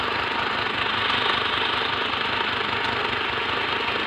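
Small electric mini portable sewing machine running steadily.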